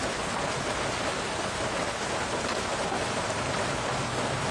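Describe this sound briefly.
Steady rain falling, with single drops ticking close by now and then.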